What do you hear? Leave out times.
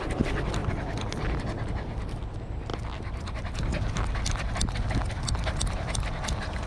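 A corgi panting steadily, heard very close from a camera on its collar, with frequent small clicks and a low rumble.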